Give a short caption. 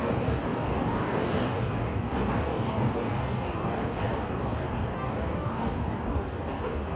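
A freight train hauled by a DD51 twin-engine diesel-hydraulic locomotive rolls past: a steady rumble of wagon wheels on the track.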